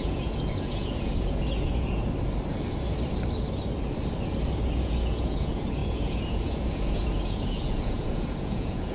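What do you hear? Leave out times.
Outdoor ambience: many small birds chirping in short, scattered calls over a steady low rumble.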